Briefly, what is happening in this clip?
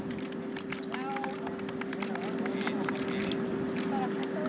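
Outdoor event ambience.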